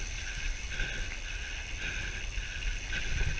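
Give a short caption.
Mountain bike descending a dirt singletrack at speed, heard from a rider-mounted camera.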